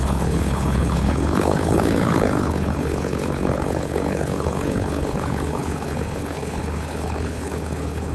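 Bristell light aircraft's piston engine and propeller running at low power as the plane taxis. The engine note swells briefly about one and a half seconds in, then settles back to a steady run.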